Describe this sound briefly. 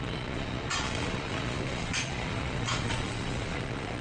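Busy commercial kitchen at work: a steady low machine hum under scattered clinks and knocks of metal utensils and pans, some of them in quick clusters.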